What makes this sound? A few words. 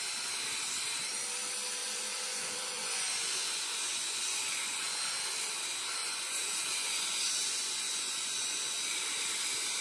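belt sander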